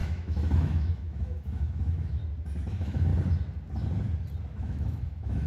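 Harley-Davidson V-twin motorcycle engine idling, a steady, deep exhaust note.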